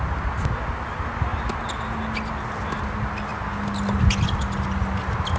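Doubles tennis rally on a hard court: racquets striking the ball and the ball bouncing, a string of sharp pops at uneven intervals, over a steady low rumble.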